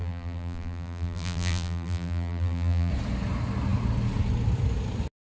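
Low wind rumble on the microphone and passing street traffic during a bicycle ride, with a brief scratchy noise about one and a half seconds in. The sound cuts out abruptly just before the end.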